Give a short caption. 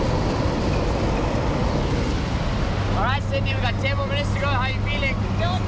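Jump plane in flight: a steady rushing noise.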